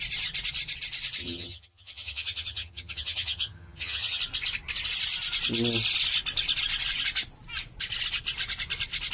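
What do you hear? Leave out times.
Young common mynas giving harsh, hissing begging calls with beaks gaping while being hand-fed, a near-continuous rasping chatter that drops out briefly several times.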